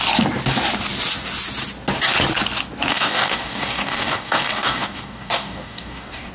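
Parts being packed back into a small cardboard box and the box folded shut: rustling, scraping and light knocks of cardboard and the contents, with a sharper click about five and a half seconds in. The sound then fades and cuts off abruptly near the end.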